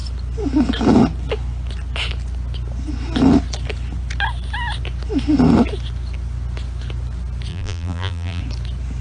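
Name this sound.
puppy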